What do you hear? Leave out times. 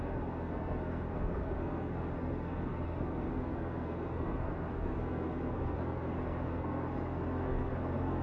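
Motorcycle engine running at cruising speed in a road tunnel.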